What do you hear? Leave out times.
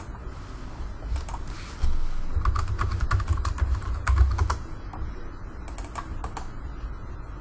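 Typing on a computer keyboard.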